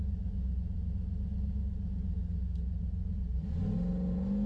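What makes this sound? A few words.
car engine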